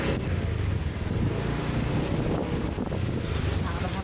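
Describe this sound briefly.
Motor scooter running as it is ridden, heard close up as a loud, even rush of engine and wind noise on the microphone.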